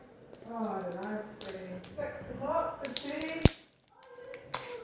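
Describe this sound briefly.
Plastic toy capsule ball being bitten and pried at.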